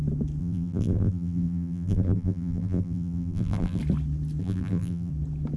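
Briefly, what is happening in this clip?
Suzuki outboard motor idling with a steady low hum.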